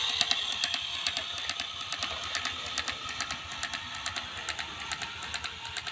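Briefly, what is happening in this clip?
Small motor and belt drive of a miniature PVC hand tractor running, a thin whine with rapid irregular clicking, slowly fading as the toy pulls its trailer away.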